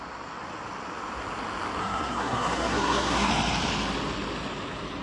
Sound effects > Vehicles
Car driving 3
Car sound recorded outdoors in Hervanta, Tampere using an iPhone 14 Pro. Recorded near a city street on a wet surface for a university vehicle sound classification project. No speech or audio processing.
car, drive, engine, hervanta, outdoor, road, tampere